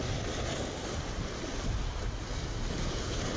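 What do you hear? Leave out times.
Sea waves breaking and washing against concrete breakwater blocks, a steady rushing surf, with wind buffeting the microphone.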